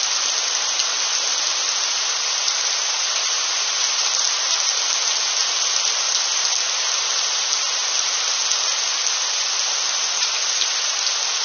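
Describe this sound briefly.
Steady heavy rain hissing on surfaces.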